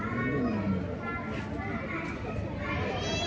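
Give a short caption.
A group of children's voices chattering and calling out over one another, with adult voices mixed in.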